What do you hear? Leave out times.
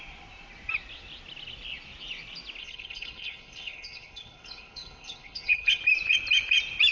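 Wild birds calling.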